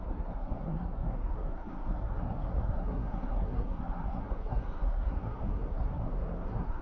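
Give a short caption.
Car driving along: steady tyre and engine noise, mostly low rumble.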